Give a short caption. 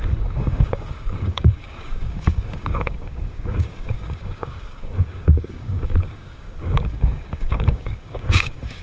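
Water sloshing and lapping around a camera held at the waterline, with an uneven low rumble and many scattered knocks and splashes.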